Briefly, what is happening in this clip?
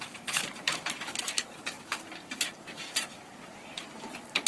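Two dogs play-fighting on a wooden deck: their claws click and scrabble on the boards amid constant scuffling. A few low, drawn-out tones come and go.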